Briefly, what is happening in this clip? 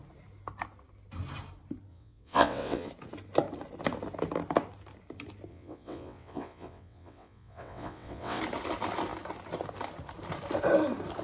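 Clicks and knocks of a plastic food container and its lid on a stone counter, with a quick run of clicks as the lid is pressed down and snapped shut.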